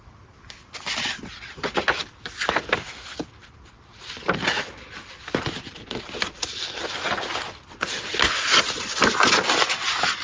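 Loose sheets of paper and card rustling and sliding against each other as they are shuffled and layered by hand, in irregular bursts with a sharper click about eight and a half seconds in.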